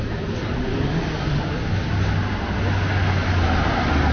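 Street traffic: a motor vehicle's engine hum with tyre noise, growing louder as it approaches.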